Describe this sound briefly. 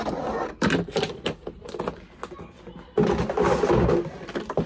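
Plastic detergent bottles being picked up, handled and uncapped.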